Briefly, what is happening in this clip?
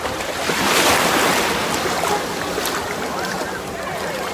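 Shallow surf washing onto a sandy beach and water sloshing around wading legs.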